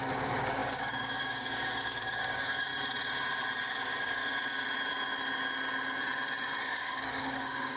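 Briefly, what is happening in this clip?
Small benchtop bandsaw running steadily while its blade cuts through a block of balsa wood.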